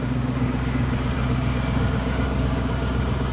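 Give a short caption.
2005 Ford GT's supercharged 5.4-litre V8 idling steadily, still warming up after a cold start.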